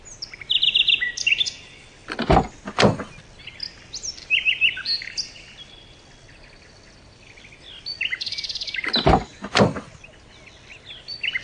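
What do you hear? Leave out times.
Small birds chirping in short bursts.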